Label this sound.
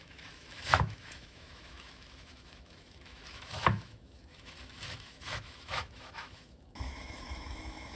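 knife chopping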